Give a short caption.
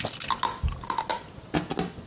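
Close-miked crunchy chewing and biting, many sharp crunches in irregular bursts, dubbed in as the flytrap's eating.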